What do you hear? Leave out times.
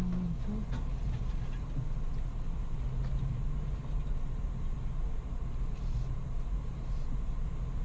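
Toyota FJ Cruiser driving slowly over a dirt track, heard from inside the cab: a steady low engine and road rumble.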